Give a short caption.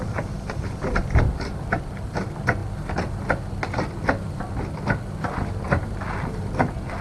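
Goodyear 2-ton hydraulic trolley jack being worked by its handle to lift a car.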